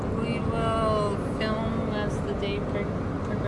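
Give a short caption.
Steady road and engine noise inside a moving car's cabin.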